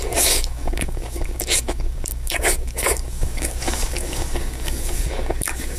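Close-miked chewing of a mouthful of egg salad sandwich, with irregular sharp mouth clicks.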